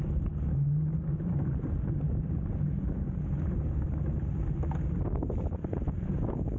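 Wind rumbling on the microphone of a moving electric scooter, mixed with its tyres rolling over a slushy, snowy road and a low steady hum.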